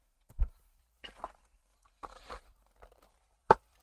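Plastic paint-palette modules and their clip-on lids being handled: a few soft knocks and scrapes, then a single sharp plastic click near the end as a lid comes free.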